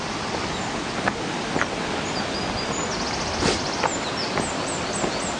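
Steady rush of a stream running down to a waterfall, with small birds chirping and trilling over it and a few sharp taps from footsteps on a dirt path.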